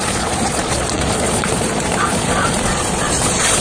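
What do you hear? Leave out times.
Vegetable broth simmering in an aluminium kadai while a wooden spatula stirs and taps the pan.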